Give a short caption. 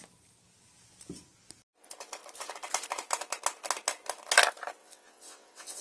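A screwdriver driving screws into a sheet-metal cord bracket on the back panel of an electric range.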